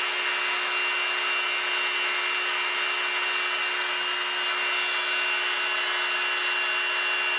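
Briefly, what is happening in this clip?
CNC-converted Proxxon MF 70 micro milling machine cutting aluminium with a fine cutter: a steady spindle whine with a high tone over the hiss of the cut.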